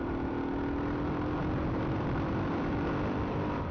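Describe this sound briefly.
Suzuki DR650's single-cylinder four-stroke engine pulling hard, its note rising steadily in pitch as the bike accelerates, with loud wind rush over the helmet camera.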